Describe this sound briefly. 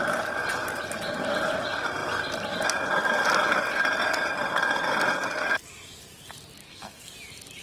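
Hand-turned stone quern grinding dried lentils and wheat: the upper millstone, rotated by its wooden handle, gives a steady grating rumble.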